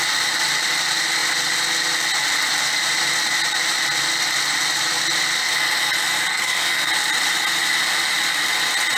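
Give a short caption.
Countertop blender crushing frozen lemon and orange pieces with sugar and water.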